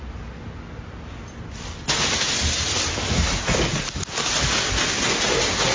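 A faint low hum, then, about two seconds in, a loud crackling, rustling noise starts suddenly and carries on.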